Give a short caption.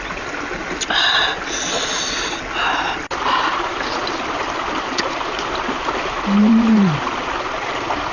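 A person eating grilled squid with her hands.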